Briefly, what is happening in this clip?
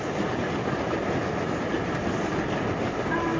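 Recording of a steam train running at speed, a steady rumble with wheels clattering over rail joints.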